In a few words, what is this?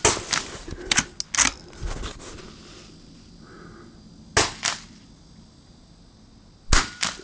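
rifle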